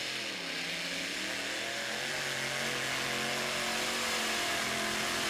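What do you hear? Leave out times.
Modified multi-engine pulling tractors running at full throttle as they drag the weight sled.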